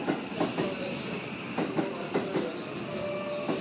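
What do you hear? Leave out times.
JR West 323 series electric train pulling in to stop at the platform.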